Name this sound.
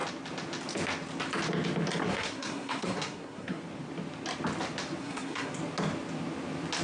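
handling noise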